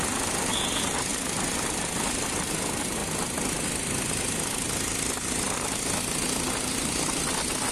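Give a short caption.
Wind rushing over the microphone of a moving Bajaj Pulsar 220F motorcycle, with its single-cylinder engine running steadily underneath.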